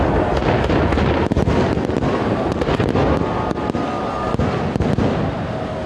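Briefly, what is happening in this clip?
Salute fireworks bursting overhead.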